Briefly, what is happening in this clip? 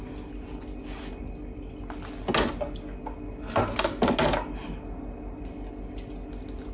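Kitchen utensils and containers being handled.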